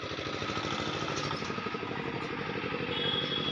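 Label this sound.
engine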